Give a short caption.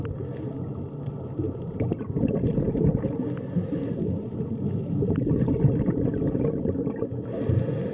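Underwater ambience.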